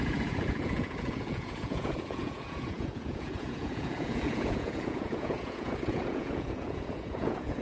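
Road noise from a moving vehicle in light town traffic: a steady engine drone with a low rumble underneath.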